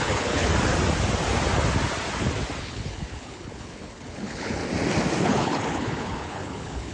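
Surf washing up on the beach in two swells, one at the start and another about five seconds later, with wind buffeting the microphone.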